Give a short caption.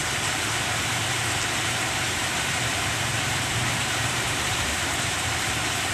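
Heavy rain falling steadily on banana leaves and the surroundings, an even hiss.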